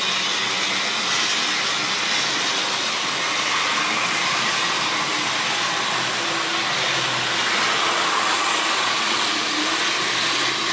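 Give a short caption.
Model railway train with a long rake of tank wagons running around the layout: a steady electric whirr and the rattle of small metal wheels on the track.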